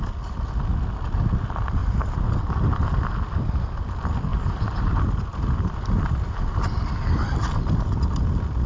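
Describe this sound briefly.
Mountain bike rolling downhill over a dirt and stony trail, its tyres crunching and the bike rattling with many small knocks over the bumps, under a steady rumble of wind on the microphone.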